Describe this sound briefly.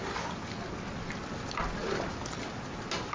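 Chopped vegetables sizzling and being stirred in hot oil in a large cooking pot.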